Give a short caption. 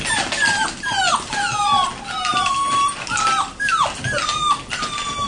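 43-day-old Rhodesian Ridgeback puppies whimpering and yipping as they play.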